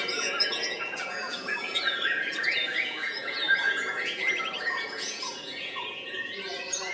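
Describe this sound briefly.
White-rumped shamas (murai batu) singing in their cages: a dense, unbroken stream of overlapping whistles, trills and chatter.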